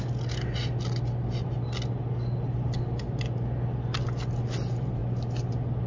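Scissors snipping through folded construction paper in short, irregular cuts, over a steady low hum.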